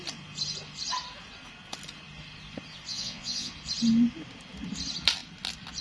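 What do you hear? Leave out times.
Bamboo side shoots being snapped off the clump by hand: several sharp snaps.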